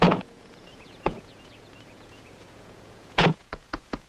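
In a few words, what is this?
axe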